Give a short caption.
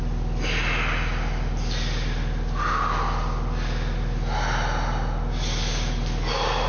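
A man breathing hard from exertion.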